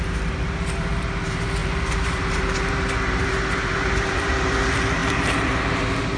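A vehicle running: a steady motor hum with a rushing noise that swells through the middle and eases near the end.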